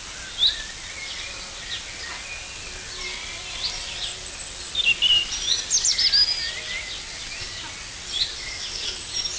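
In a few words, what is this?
birds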